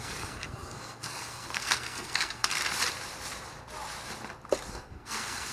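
Thin plastic bags rustling and crinkling in irregular bursts as a hand rummages through them, with one sharp tap a little before four and a half seconds in.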